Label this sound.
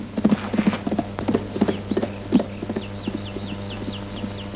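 horse hooves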